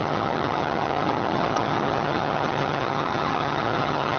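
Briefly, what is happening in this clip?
A wooden fishing boat's inboard engine running steadily as the boat comes in, under a continuous wash of sea and wind noise.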